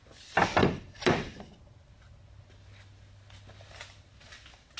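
A cast-iron Stanley Bailey No. 4 hand plane set down on a wooden shelf: a few knocks about half a second in, then one sharp clunk with a short ring.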